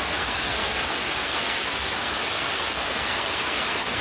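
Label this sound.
stream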